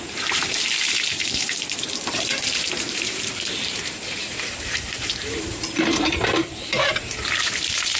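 Water gushing from a hand pump's spout over a bundle of leaves being rinsed by hand, splashing onto the concrete platform below. A few louder, sharp sounds about five and a half to six and a half seconds in.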